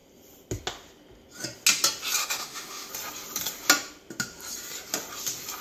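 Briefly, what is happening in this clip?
A white plastic spatula stirring a thin butter sauce in a stainless steel saucepan, knocking and scraping against the sides and bottom of the pan in irregular strokes.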